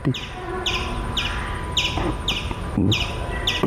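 A bird calling a steady series of short, high, falling chirps, a little over two a second, with a few soft knocks near the start, about three seconds in and near the end.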